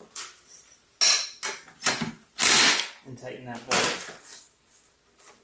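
A few sharp, irregular clicks and knocks of hand tools and metal parts during the fitting of the ignition coil on a Powermore 140cc mower engine, the loudest a little under three seconds in.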